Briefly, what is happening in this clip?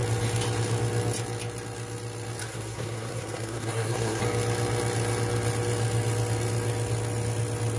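Electric arc welding on an aluminium boat hull: a steady buzzing crackle of the arc.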